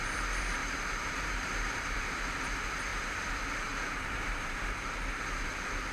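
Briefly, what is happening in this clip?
Honda CBF500 parallel-twin motorcycle at a steady cruise: wind rushing over the microphone, mixed with engine and road noise, at an even level.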